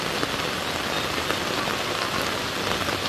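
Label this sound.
rain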